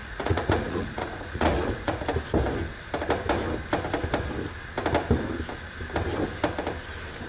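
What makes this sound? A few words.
stirring spoon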